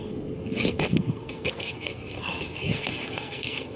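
Handling noise: scattered soft clicks and rustles as the camera is moved about, over a faint steady hum.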